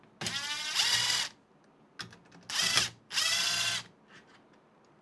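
Ryobi cordless drill/driver running in reverse in short bursts, backing screws out of a clamp-on door-lock hole-boring jig: one run about half a second in, then two more close together around two and a half to three and a half seconds in.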